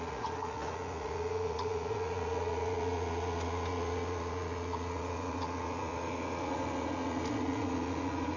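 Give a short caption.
Van de Graaff generator running.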